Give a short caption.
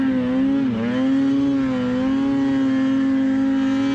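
Polaris Khaos snowmobile's two-stroke engine running hard at high revs in a steady, held note, dipping and recovering in quick wobbles several times as the throttle is worked.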